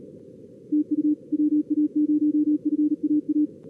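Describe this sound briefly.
Simulated fast Morse code (CW) signals from a contest practice simulator, heard over band-limited receiver hiss.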